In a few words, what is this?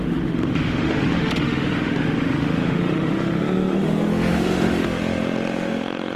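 scooter engine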